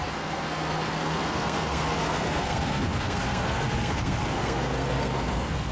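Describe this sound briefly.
1961 Chrysler New Yorker's 413 cubic-inch "Golden Lion" V8 running as the car drives up and past.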